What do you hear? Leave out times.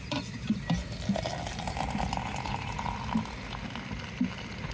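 Small handling sounds of mugs, lids, a flask and a hot-chocolate sachet: scattered clicks, taps and rustles over low wind rumble on the microphone.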